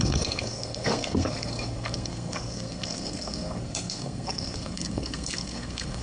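Chopsticks clicking and tapping against a glass soup bowl and a ceramic plate while food is picked up, in scattered light clicks. A louder, longer sound comes at the very start.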